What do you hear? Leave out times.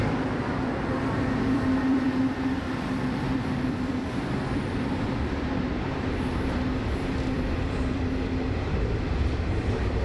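Victorian Railways X-class diesel locomotive X31, with its EMD 16-567E engine, and G-class G515 passing on a container freight train.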